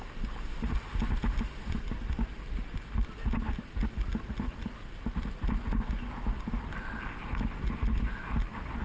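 Bicycle riding over a rough road surface: irregular knocks and rattles from the bike and its mounted camera over a steady low rumble.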